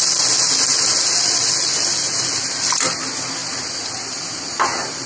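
Water poured into a pot of simmering duck curry, a steady hiss that fades over the first three seconds. Later come two sharp knocks about two seconds apart.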